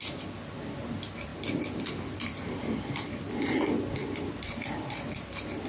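Scissors snipping fresh chives, a steady run of faint, quick snips about two to three a second.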